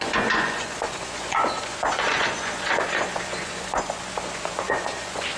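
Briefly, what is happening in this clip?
Irregular clattering and scraping with occasional short ringing clinks, coming in dense bursts, over a faint low hum.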